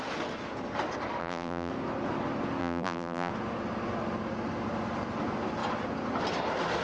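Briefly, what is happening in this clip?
Heavy machinery working scrap metal: the steady drone of an excavator and a Y81F-3150 hydraulic metal baler running, with scattered clanks and rattles of scrap metal handled by the excavator's grapple.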